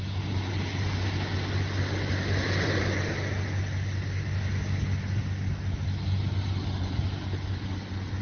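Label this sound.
sea waves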